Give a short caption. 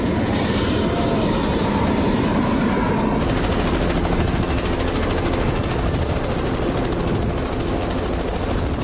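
Helicopter's turbine engine and rotor running close by, a loud steady noise with a fine rapid blade chop.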